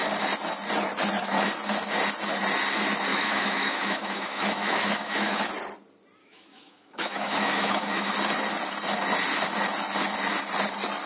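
Electric hand mixer running steadily, its twin beaters whipping egg whites into foam in a glass bowl. It cuts out for about a second just past the middle and then runs again.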